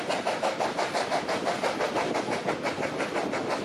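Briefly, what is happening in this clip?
Ivatt Class 2MT 2-6-0 steam locomotive working a train, with a fast, even rhythm of beats that runs without a break.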